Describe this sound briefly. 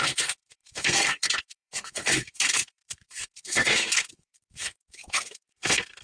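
A steel square tube and a metal square being handled on a metal workbench while the tube is marked out: a series of short scrapes and knocks, irregularly spaced.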